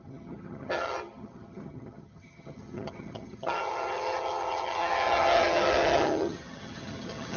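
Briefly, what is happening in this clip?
Amtrak diesel passenger train passing at speed: its locomotive horn sounds a short blast.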